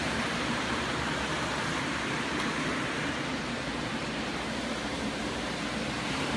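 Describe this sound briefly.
Steady rushing noise with a low hum beneath it, even and unbroken throughout.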